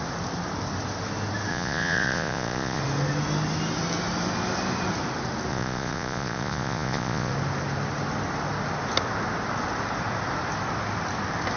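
Road traffic going by, with the low hum of passing car engines. The siren is silent here. There is one sharp click about eight and a half seconds in.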